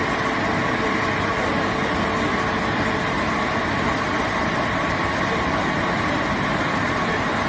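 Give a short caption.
King Hsing blown film extrusion line running and winding plastic film onto a roll: a steady, unchanging machine hum and hiss with a few faint steady whining tones.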